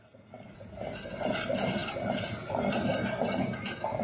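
Wooden spoon stirring a bubbling curry in a clay pot on the stove: a steady wet scraping and sizzling that starts about a second in.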